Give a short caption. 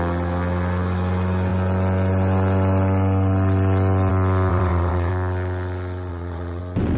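Forpost-R drone's piston engine and propeller running with a steady, even-pitched drone.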